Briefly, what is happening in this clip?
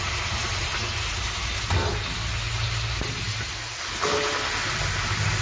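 Cashew cream sauce sizzling in a frying pan as pieces of boiled chicken are spooned in.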